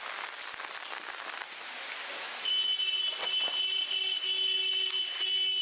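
Steady rain hiss. About two and a half seconds in, a loud, steady high-pitched tone joins and holds to the end, with a sharp click about three and a half seconds in.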